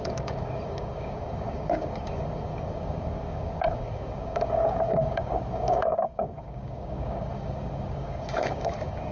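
Scattered knocks and taps on the plastic hull of a Lure 10 fishing kayak as a caught bass is handled, with a cluster of knocks about four and a half to five and a half seconds in, over a steady low hum.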